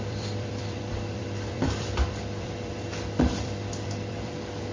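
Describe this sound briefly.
Soft, stiff maida dough greased with ghee being kneaded and pressed with the knuckles in a steel plate.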